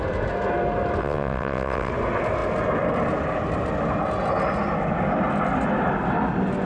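Jet engine noise from the Blue Impulse team's Kawasaki T-4 trainers flying overhead in formation, a steady loud roar of jet exhaust.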